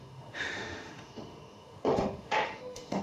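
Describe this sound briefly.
Metal parts of a disassembled LPG regulator being handled on a wooden table.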